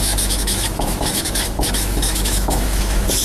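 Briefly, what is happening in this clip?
Felt-tip marker writing on paper: scratchy strokes, broken by short taps as the tip lands, over a steady low hum.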